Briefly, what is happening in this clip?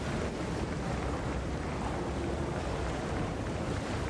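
Hard-rock tunnel boring machine's cutterhead grinding through the last of the rock face as it breaks through: a steady, loud grinding noise with a deep low end.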